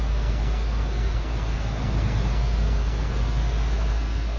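Fishing boat running at speed on open water: a steady rush of wind and churning wake with a heavy low rumble.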